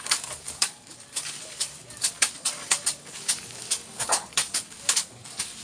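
Hands scooping and dropping crumbly dry feed material inside a plastic drum: irregular rustling and crunching, with many sharp clicks and scrapes.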